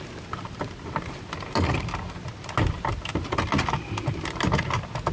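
Scattered small clicks and taps of a screwdriver on the plastic screw terminals of an HVAC zone control board as thermostat wires are fastened, the sharpest click about two and a half seconds in.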